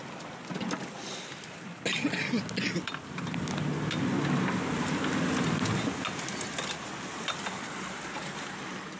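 Chevy Z71 pickup wading through deep pond water, heard from inside the cab: water rushing and sloshing against the truck with the engine running underneath, swelling louder in the middle, with scattered small knocks and rattles.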